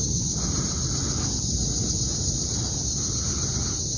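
Steady high-pitched chorus of insects droning in the woods, with a low rumble beneath it.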